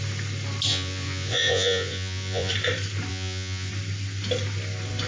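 A utensil scraping and knocking against a frying pan as cooked chestnuts are tipped out of it, giving several sharp clinks and knocks over a steady low hum.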